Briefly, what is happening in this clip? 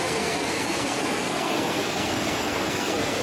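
Rushing whitewater of Big Spring's outflow churning over rocks: a steady rush of water.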